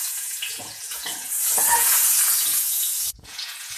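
Garlic cloves and ginger sizzling in hot oil in a steel wok, stirred and scraped with a slotted metal spatula. The sizzle swells loudest about two seconds in, then cuts off suddenly, leaving quieter stirring.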